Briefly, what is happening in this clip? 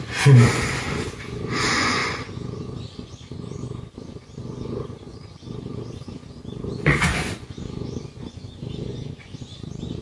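Domestic cat purring softly while held in a person's arms.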